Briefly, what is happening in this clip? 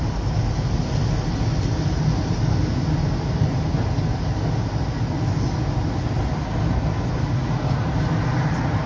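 A vehicle driving on the road: a steady low engine and tyre rumble.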